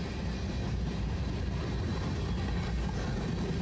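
Freight train's covered hoppers and tank cars rolling past, a loud steady rumble of steel wheels on rail.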